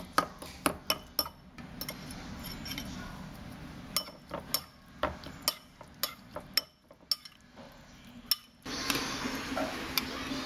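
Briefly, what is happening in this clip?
A spoon clinking and scraping against a ceramic bowl in quick, uneven strokes as a wet mix of grated ginger and chopped spring onion is stirred together.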